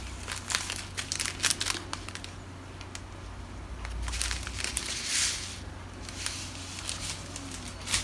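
Strip of clear plastic packets of diamond-painting drills crinkling as it is handled: scattered crackles, then a longer rustle about five seconds in, and a last click near the end.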